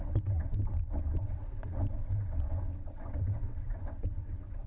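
Wind buffeting the microphone on a racing outrigger canoe, over the wash of water along the hull and the splashes and knocks of paddle strokes.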